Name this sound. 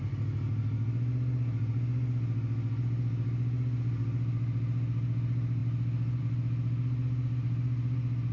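motorcycle engine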